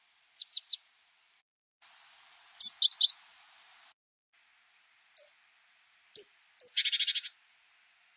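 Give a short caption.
Great tit calls.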